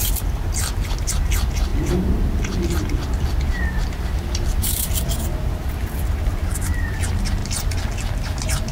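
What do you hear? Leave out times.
Common brushtail possum chewing food held in its paws: quiet, irregular crisp clicks and crunches.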